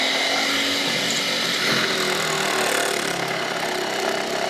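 Bullet mixer's electric motor running with its slicer attachment, shredding a whole carrot pushed down the feed tube; the motor runs steadily and cuts off near the end.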